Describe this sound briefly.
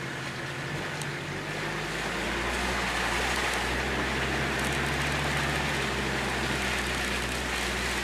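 Land Rover Discovery 2's Td5 five-cylinder turbodiesel engine pulling steadily through muddy floodwater, heard from inside the cab, with a continuous rush of water washing against the wheels and underside.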